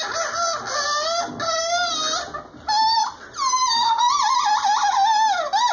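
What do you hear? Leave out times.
Air escaping from a rubber balloon through its stretched neck, squealing in wavering, gliding pitches in several stretches with short breaks.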